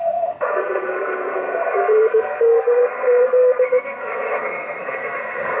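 Yaesu FT-991 receiver audio on the 15 m band in CW mode: steady band hiss with faint steady carrier tones. A steady tone cuts off about half a second in, and from about two seconds in Morse code is keyed in short beeps for about two seconds.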